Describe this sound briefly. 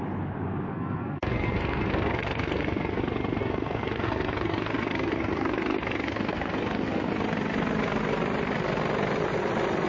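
US Marine Corps CH-53 heavy-lift helicopter flying past, its rotor and engines running steadily.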